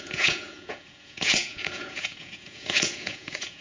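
Stiff trading cards being flicked off a hand-held stack one at a time: three sharp card snaps about a second or so apart, with faint rustling of card edges between them.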